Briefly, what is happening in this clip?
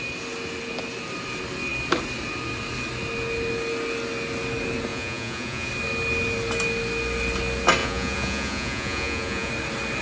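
Stopped electric train humming steadily at the platform, its onboard equipment giving a steady whine.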